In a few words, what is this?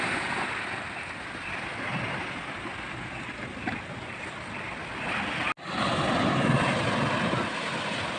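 ocean waves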